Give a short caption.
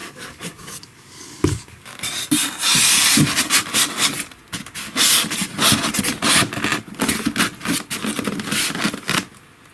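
Polystyrene foam blocks and cardboard being handled: irregular scraping and rubbing.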